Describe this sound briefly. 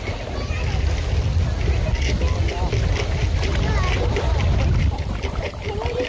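Wind buffeting the microphone with a gusty low rumble, over scattered background voices.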